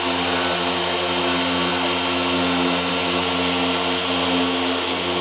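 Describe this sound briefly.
Griot's Garage 6-inch dual-action random orbital polisher running steadily, a microfiber pad working compound over car paint.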